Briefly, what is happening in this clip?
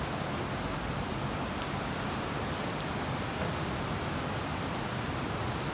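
Heavy rain pouring steadily in a storm, falling on the platform, tracks and station roof.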